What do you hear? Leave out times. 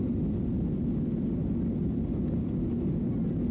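Cabin noise of a Boeing 737-900ER on takeoff, heard from a window seat behind the wing: its CFM56-7B engines at takeoff thrust give a steady, loud, low rumble.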